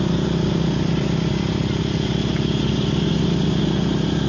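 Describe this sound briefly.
Motorcycle engine running steadily while riding, a constant low drone.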